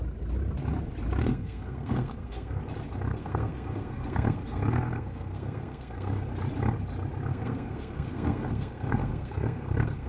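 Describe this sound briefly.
Daihatsu Taft diesel 4x4 driving over a rough dirt track: the engine drones under load while the body and roof rack knock and rattle over the bumps.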